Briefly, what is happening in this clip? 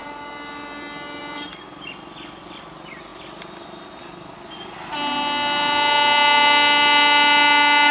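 Horn of an approaching Indian Railways locomotive hauling an express train: four blasts growing louder as it nears.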